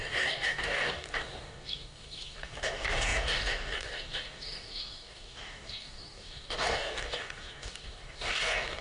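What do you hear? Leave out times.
Goats grazing and nosing right at the microphone: soft rustling and rubbing.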